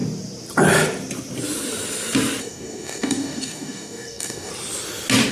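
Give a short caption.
A metal fork and spoon clinking and scraping on a ceramic plate of noodles.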